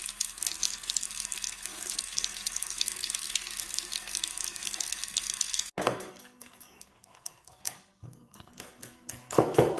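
Water running steadily from a bathroom sink faucet, stopping abruptly about five and a half seconds in. Scattered light clicks and taps follow, with a few louder short sounds near the end.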